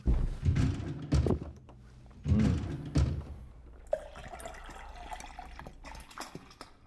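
Coffee liqueur and then milk poured into a glass mug, with a pouring tone about four seconds in that rises slightly in pitch as it goes. Before that, a few louder knocks and rumbles of handling.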